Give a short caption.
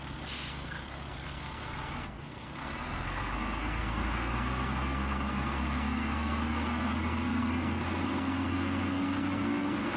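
Dongfeng Hoàng Huy three-axle dump truck's diesel engine idling.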